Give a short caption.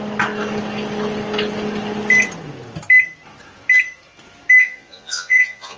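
Microwave oven running with a steady hum, cooking bacon.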